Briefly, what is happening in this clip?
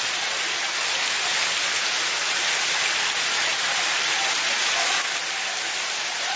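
Floodwater rushing down a street in a fast, muddy torrent: a loud, steady roar of water.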